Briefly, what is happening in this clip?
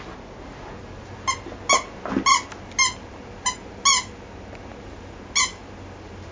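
Small plush squeaky toy from a Hide-A-Squirrel set being squeaked by a dog biting on it.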